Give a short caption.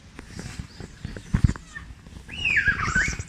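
Background chatter of people and children, with a few louder short cries standing out over it.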